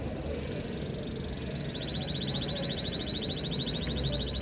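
Canary nestlings begging: a fast, even run of high peeps that starts about two seconds in and keeps going, over a steady low background rumble.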